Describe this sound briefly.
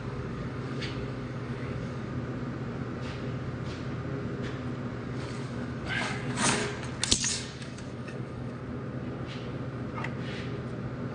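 A steady low electrical hum runs throughout.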